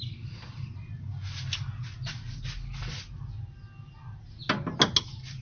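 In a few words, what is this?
rooster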